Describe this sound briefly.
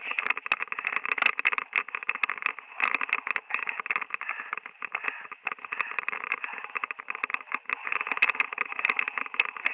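Mountain bike riding fast down a dirt singletrack trail: a steady rushing noise with constant small clicks and rattles as the bike and the camera on it are jolted over the trail.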